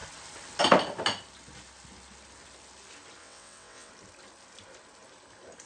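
Tomato and garlic purée sizzling gently in oil in an aluminium pot, with a short clatter of a few knocks against the cookware about a second in. A wooden spoon then stirs the sauce.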